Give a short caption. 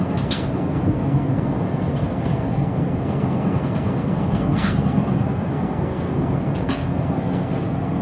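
A KiHa 54 diesel railcar running along the line, heard from inside the cabin: a steady low rumble from the engine and the wheels on the rails, with about five sharp clicks at intervals.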